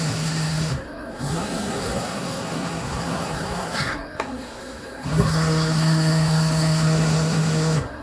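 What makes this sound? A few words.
valve actuator motor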